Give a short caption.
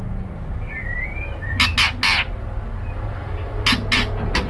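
Female white-rumped shama giving short, harsh rasping calls.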